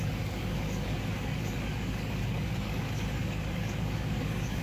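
Steady engine drone and tyre noise inside a UAZ off-roader's cab, driving on rain-soaked asphalt, with a hiss of water spray and rain over the low rumble.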